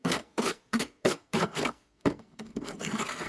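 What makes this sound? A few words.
scraping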